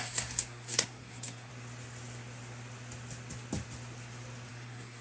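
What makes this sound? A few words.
wrapping paper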